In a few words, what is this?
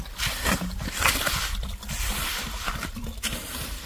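cement work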